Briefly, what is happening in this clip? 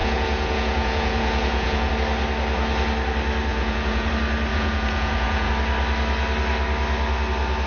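An engine running steadily at a constant speed.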